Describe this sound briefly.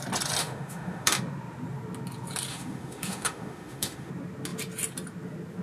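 Small metal parts of an ABU Ambassadeur 4600 CA baitcasting reel clicking and clinking as the reel is taken apart: many sharp, irregular taps and clinks, some in quick clusters.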